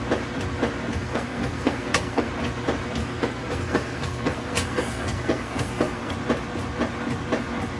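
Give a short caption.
KitchenAid Superba top-load washer agitating a full load.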